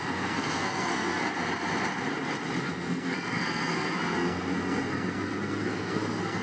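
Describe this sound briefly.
Heavy diesel earthmoving machinery running steadily.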